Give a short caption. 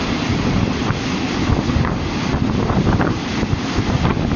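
Limestone freight train of covered hopper wagons, hauled by an EF64 electric locomotive, running through close by.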